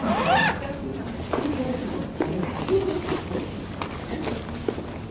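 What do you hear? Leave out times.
Classroom room noise during quiet writing: scattered small clicks and rustles.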